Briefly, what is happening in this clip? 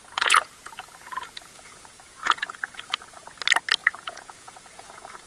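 Sea water sloshing and splashing around a camera held at the water's surface, in irregular short bursts with near-quiet gaps between them.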